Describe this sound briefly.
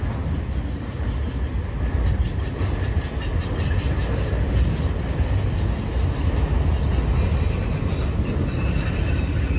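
Freight train's autorack cars rolling past: a steady rumble of steel wheels on rail with rhythmic clicking.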